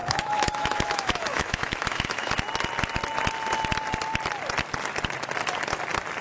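Audience applauding: dense, steady clapping. Two long held calls rise over the clapping, one near the start and one about two and a half seconds in.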